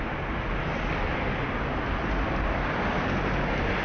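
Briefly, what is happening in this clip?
Cars driving along a narrow town street.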